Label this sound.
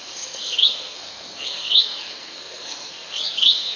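bird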